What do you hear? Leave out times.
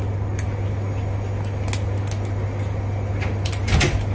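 Small clicks and scrapes of a thin metal pick and hard plastic parts as tangled hair is picked out of a robot vacuum's main-brush end bearing cap.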